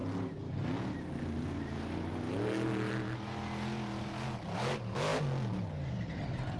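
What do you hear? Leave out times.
Monster truck engines idling steadily.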